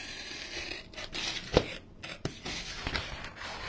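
X-Acto craft knife scraping and tearing through the paper facing of a foam board, with several light taps and knocks.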